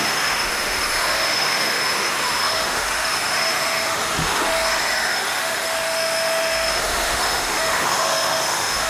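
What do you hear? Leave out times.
Kenmore Lift-Up Anti-Tangle upright vacuum running at full suction while pushed over carpet: a steady, even rush of airflow with a constant motor whine.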